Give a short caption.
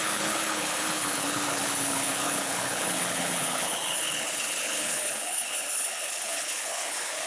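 Turbocharged International pulling tractor's diesel engine running hard under load as it drags the weight-transfer sled, with a high, steady turbo whistle over the engine note.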